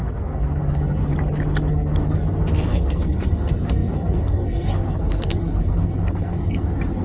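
Cats crunching dry treats out of a plastic slow-feeder puzzle bowl: irregular crunches and small clicks, coming thick from about one and a half seconds in, over a low steady hum.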